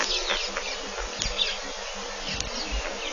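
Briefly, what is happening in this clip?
Bush ambience: a steady insect hiss with a few faint bird chirps and occasional soft clicks.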